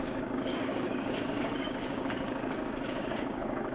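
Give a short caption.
Steady low mechanical rumble, like machinery running, with scattered knocks and clatter over it.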